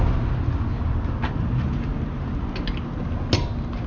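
Hand tools being handled at a truck's front wheel: a few light clicks and one sharp knock about three and a half seconds in, over a steady low rumble.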